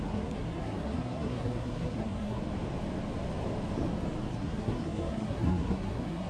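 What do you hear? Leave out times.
Shanghai Metro Line 4 train running between stations, heard from inside the passenger car: a steady low rumble of wheels on track and running gear.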